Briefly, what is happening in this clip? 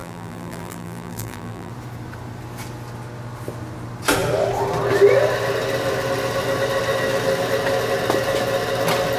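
1965 Bliss 22-ton OBI punch press.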